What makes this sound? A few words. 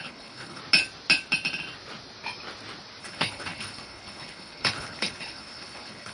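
anvil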